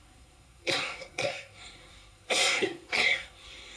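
A person coughing hard: four coughs in two pairs, the first pair about a second in and the second about two and a half seconds in.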